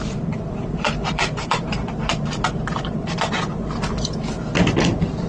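Light, irregular clicks and taps as sheets of cardstock and a hand-held circle paper punch are handled and set down on the work surface.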